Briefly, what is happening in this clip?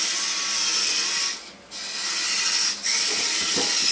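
Motorized Android robot toy running, its small motor and plastic gears whirring steadily with a faint repeating wobble as it moves along.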